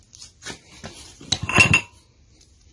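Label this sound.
metal tools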